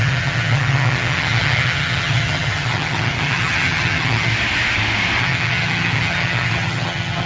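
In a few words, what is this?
engine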